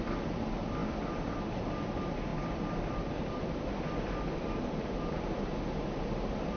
St Mary's, Whitchurch-on-Thames - Meditation in St Mary's Church
A fifteen minute meditation at St Mary's Church in Whitchurch. Recorded on a SD788T with a matched pair of Sennheiser 8020's either side of a Jecklin Disk.
Reading, UK, 22 June 2017